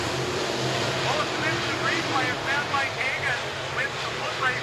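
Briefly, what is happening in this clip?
A pack of IMCA Modified dirt-track race cars racing, their V8 engines running at full throttle together, with many short rises and falls in pitch as the cars accelerate and lift through the corners and pass by.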